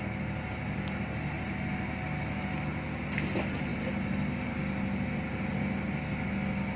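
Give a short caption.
Steady drone and low hum of running diesel generator machinery, heard from the switchboard room.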